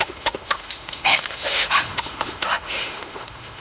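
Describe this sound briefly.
A person eating roast duck: chewing and lip-smacking, with many quick wet clicks and a few noisy breaths or slurps.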